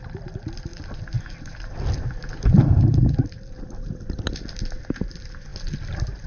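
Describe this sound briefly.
Underwater sound heard through an action camera's waterproof housing: a steady low, muffled rush and gurgle of moving water, with frequent short knocks and clicks.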